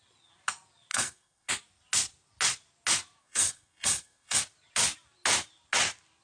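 Hammering at a bamboo frame joint: a dozen sharp strikes at an even pace of about two a second, the first light and the last the loudest.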